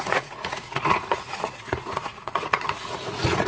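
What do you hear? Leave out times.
A hand rummaging through a box full of folded paper entry slips: paper rustling and crinkling in irregular crackles.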